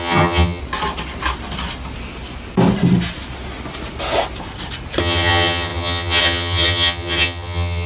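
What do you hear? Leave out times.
MDF skirting boards being handled and set in place against the wall and floor: wood rubbing and scraping.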